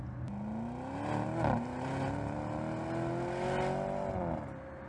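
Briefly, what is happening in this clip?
Audi RS Q8 Performance's 4.0-litre twin-turbo V8 revving and accelerating.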